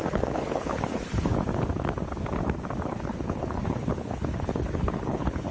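Wind buffeting the microphone over the rush of fast-flowing floodwater; the buffeting gets heavier about one and a half seconds in.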